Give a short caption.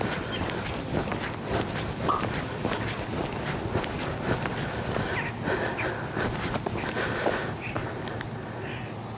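Footsteps walking on a tarmac lane over steady outdoor background noise.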